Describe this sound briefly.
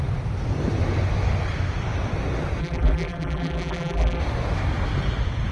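Wind buffeting the microphone in a steady low rumble, over the wash of small waves breaking against a river embankment.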